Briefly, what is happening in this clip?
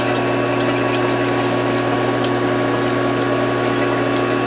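Biocube 29 reef aquarium running: water trickling and pouring through the tank's filtration over the steady hum of its pump.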